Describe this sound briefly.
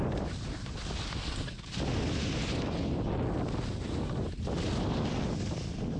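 Wind buffeting an action camera's microphone at skiing speed, with the hiss and scrape of skis on chopped snow, surging and easing with each turn.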